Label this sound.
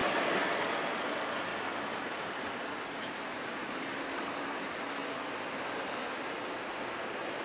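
truck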